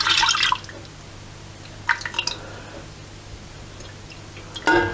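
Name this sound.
pouring liquid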